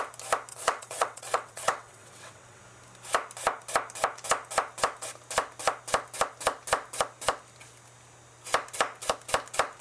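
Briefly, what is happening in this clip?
Kitchen knife slicing a cucumber into thin rounds on a cutting board.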